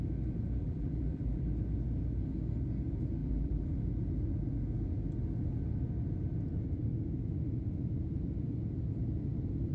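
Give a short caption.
Steady low rumble of an airliner's cabin noise from its engines and airflow.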